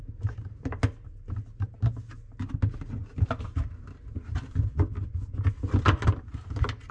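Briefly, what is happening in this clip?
Irregular clicks, taps and knocks of plastic parts being handled and pressed into place: a KitchenAid dishwasher's filter cover and plastic tube being fitted back in the bottom of the tub.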